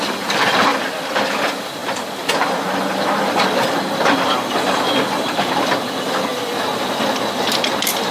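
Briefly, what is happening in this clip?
Narrow-gauge electric tram running past close by, its wheels clicking and clattering over the rails.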